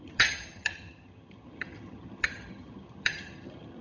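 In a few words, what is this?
spoon on plate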